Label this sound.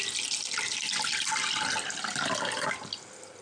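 pouring water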